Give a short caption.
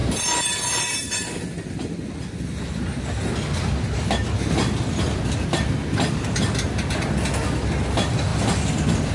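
Freight cars of a long manifest train rolling past close by, their steel wheels clacking over the rail joints in a steady run.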